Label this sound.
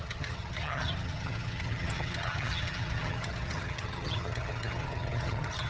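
footsteps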